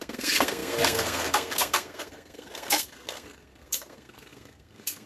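Two Beyblade Burst tops, Helios Volcano and Hyperion Burn, spinning in a plastic stadium bowl, which spin in opposite directions. A loud scraping rattle in the first second or so gives way to several sharp clacks as the tops collide.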